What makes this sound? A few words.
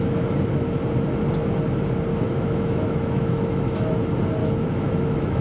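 airliner cabin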